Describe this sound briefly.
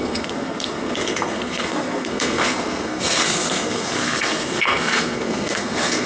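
Cats eating wet cat food from small glass bowls: scattered clinks and clicks of the bowls, with chewing and smacking.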